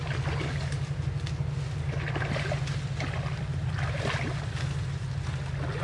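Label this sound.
wading water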